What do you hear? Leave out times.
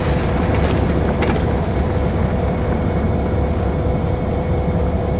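Freight train running with a steady rumble and a few constant tones held throughout.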